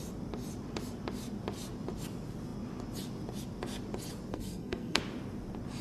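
Chalk on a chalkboard drawing and hatching small circles: a string of light, sharp taps and short scratchy strokes, the loudest tap about five seconds in.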